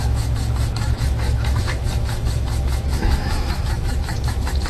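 Orange airbrush paint being mixed in the airbrush's colour cup: quick, irregular rubbing and scraping strokes, several a second, over a steady low hum.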